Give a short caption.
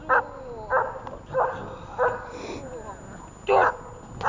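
German Shepherd barking at the helper during bite-work agitation.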